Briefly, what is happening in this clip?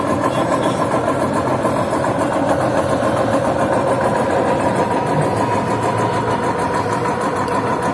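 Motor-driven sugarcane juice roller press running steadily, its steel rollers turning as cane is crushed.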